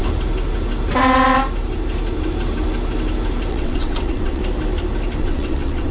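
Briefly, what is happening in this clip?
MVTV-2 overhead-line maintenance railcar's diesel engine running steadily.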